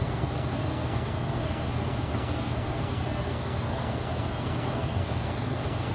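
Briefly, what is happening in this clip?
Steady low hum with a constant background noise and no speech.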